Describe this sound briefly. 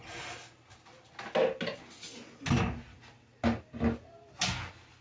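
Wooden kitchen cabinet doors opened and shut, with things knocked about as they are taken out.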